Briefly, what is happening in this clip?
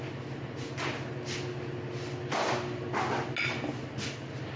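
Knife cutting a block of Velveeta cheese into cubes over a bowl: scattered, irregular clicks and knocks of the blade and cubes against the dish.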